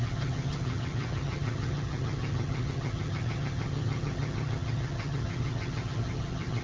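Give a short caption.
Excavator's diesel engine running steadily with a fast even pulse while it slowly lifts a suspended load.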